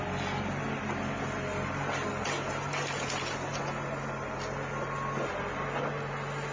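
Bull backhoe loader's diesel engine running steadily as the backhoe works. About two seconds in, a bucketful of soil and stones clatters into the steel tractor trolley, and there is a sharp knock near the end.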